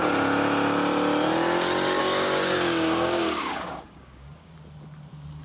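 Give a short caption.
Dodge Challenger SRT Hellcat's supercharged V8 revving hard while the rear tires spin and squeal in a burnout and donuts, the squeal wavering up and down in pitch.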